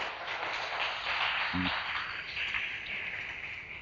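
Audience applauding, a dense clatter of clapping that thins out near the end.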